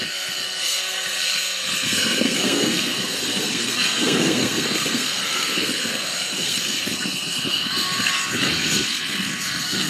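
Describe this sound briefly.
Align T-Rex 500 electric RC helicopter in flight: a continuous rotor and motor whine whose pitch sweeps down and back up as the helicopter makes passes.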